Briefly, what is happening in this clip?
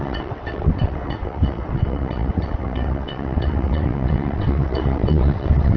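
A bell rung in a quick, steady rhythm in the distance, over faint neighbourhood clapping during the weekly clap for carers. Occasional low thumps and rumble sound on the microphone.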